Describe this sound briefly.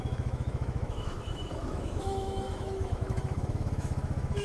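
Motorcycle engine running at low speed with a steady low throb, and vehicle horns honking from the surrounding traffic.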